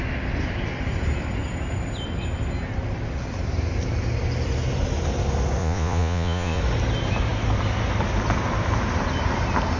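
City street ambience: a steady low rumble of road traffic, with a few faint, short high chirps now and then.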